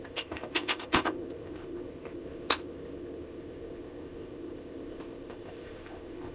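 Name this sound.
hum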